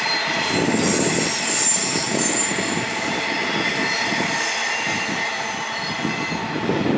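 Loaded freight wagons of a gypsum train rolling past on a curve, their wheels squealing with several steady high tones over a low rolling rumble, while the Class 66 diesel locomotive at the head works away with a distant engine drone. The sound eases slightly near the end.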